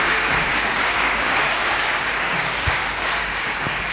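Audience applause, gradually dying down.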